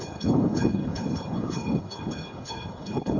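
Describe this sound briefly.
AŽD 71 level-crossing warning bell, a classic striker bell, ringing in rapid, even strokes while the crossing warning is active and the barriers come down.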